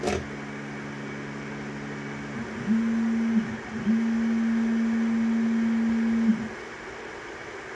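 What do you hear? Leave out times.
Longer Orange 4K resin printer's Z-axis stepper motor humming as it moves the build plate over the resin vat.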